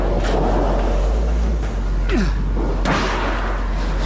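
Sheet-metal panels being thrown onto a scrap pile: clattering metal crashes, the loudest about three seconds in, with a brief falling scrape just before it, over a steady low engine rumble.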